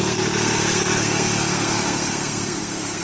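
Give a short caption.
A motor vehicle passing close by.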